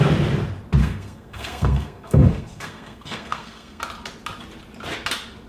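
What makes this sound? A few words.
spline roller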